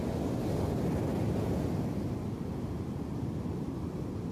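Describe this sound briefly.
Small Indian Ocean waves breaking and washing up a sandy beach.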